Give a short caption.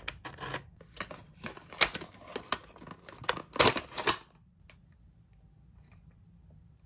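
Toy packaging being torn open and crinkled by hand, in three bouts of tearing and rustling.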